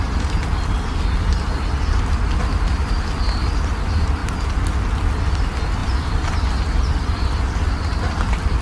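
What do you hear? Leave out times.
Steady rain falling, with many individual drops ticking through it and a high chirping that comes and goes in the background.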